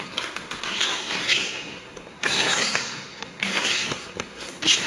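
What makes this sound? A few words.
robot motor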